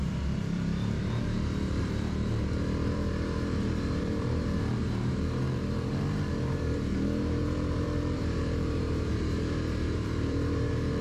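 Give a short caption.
Quad ATV engine running at low to moderate revs, its pitch rising and falling gently with the throttle while working up a steep dirt trail.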